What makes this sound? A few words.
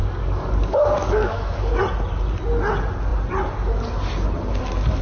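dog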